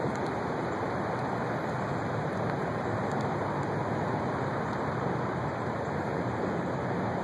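Steady, unbroken rush of water noise, even in level with no pauses or distinct events.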